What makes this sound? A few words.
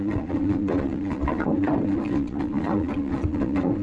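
washing machine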